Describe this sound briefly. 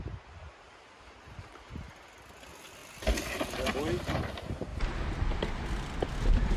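Orange P7 steel hardtail mountain bike rattling and clattering over a rough dirt forest trail, with heavy low rumble from riding speed and many sharp knocks from roots and bumps.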